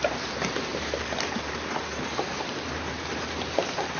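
Steady rain falling, an even hiss, with scattered light ticks through it.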